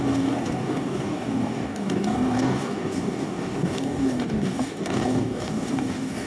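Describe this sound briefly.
A 4x4's engine running while driving, heard from inside the cabin, its pitch rising and falling as the throttle changes.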